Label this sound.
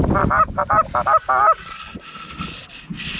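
goose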